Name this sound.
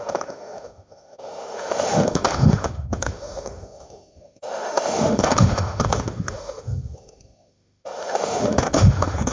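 skateboard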